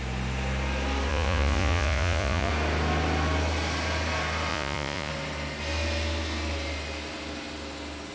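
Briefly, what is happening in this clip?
Kubota's engine running and driving off.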